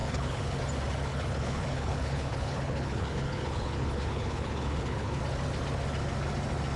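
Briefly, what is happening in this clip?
Massey Ferguson 86 combine harvester working in the field, heard from the driver's seat: its engine and threshing machinery run steadily under load.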